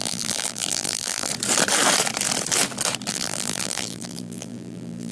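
Wrapper of a 1991 Fleer football card pack being torn open and crinkled by hand, a dense crackling that stops about three and a half seconds in.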